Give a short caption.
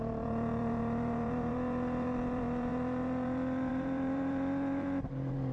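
BMW E36 328i's 2.8-litre straight-six engine heard from inside the cabin, running hard under load with its pitch climbing slowly.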